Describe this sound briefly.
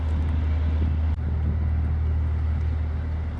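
Ship diesel engines running with a loud, steady low drone.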